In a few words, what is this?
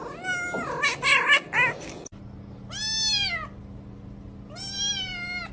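cat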